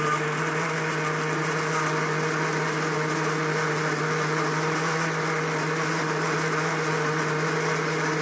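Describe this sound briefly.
Electric countertop blender running steadily, its motor humming as it purées a wet mix of fresh coriander, green chilies, garlic and tomatoes into chutney.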